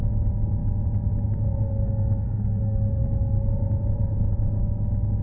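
A loud, steady low rumble with a few held tones above it, one of which dips away briefly and comes back.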